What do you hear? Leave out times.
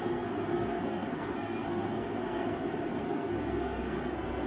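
A steady machine hum.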